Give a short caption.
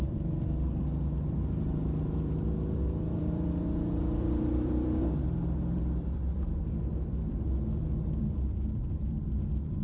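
Mercedes 5.8-litre twin-turbo V8 heard from inside the cabin while cruising on light throttle: a steady low rumble whose pitch drifts up and down a few times with speed.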